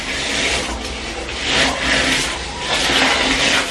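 Detangling brush dragged through wet, conditioned hair in repeated strokes, a soft swish roughly every half second to a second, over a low steady hum.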